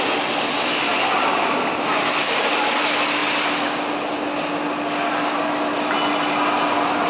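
Steady workshop machinery noise: a constant low hum under a hiss that swells and fades.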